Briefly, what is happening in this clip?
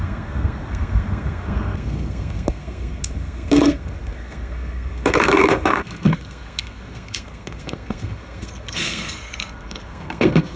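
Hands rummaging through gear in a storage locker: irregular sharp clicks, knocks and clatters as plastic cases and other items are moved about.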